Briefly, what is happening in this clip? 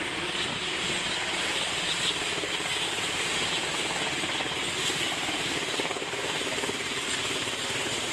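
Sikorsky SH-60F Seahawk helicopter approaching to land.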